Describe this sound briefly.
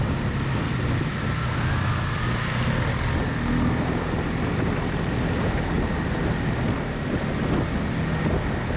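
ATV engine running steadily under way, heard from aboard the machine.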